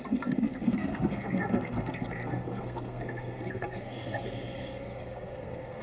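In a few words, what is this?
scuba bubbles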